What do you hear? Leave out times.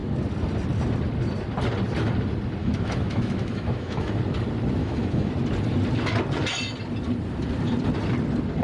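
Narrow-gauge steam train running along its track: a loud, steady rumble with many clattering clicks of wheels and rails.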